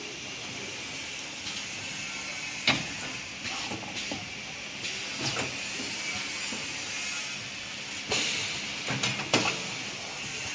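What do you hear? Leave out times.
Kitchen towel roll bundle packing machine running: a steady hiss with frequent irregular clacks and knocks from its mechanism.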